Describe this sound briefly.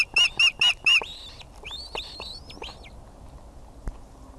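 Ospreys at the nest calling: four runs of rapid, sharp whistled notes, six to eight notes each.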